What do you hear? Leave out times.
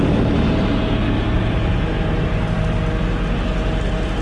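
New Holland TS100 diesel tractor with a rotary brush cutter driving past.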